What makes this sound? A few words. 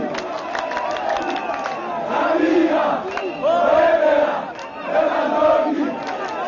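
crowd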